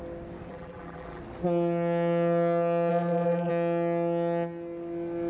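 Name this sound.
ship horn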